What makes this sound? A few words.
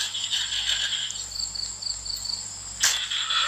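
tool scraping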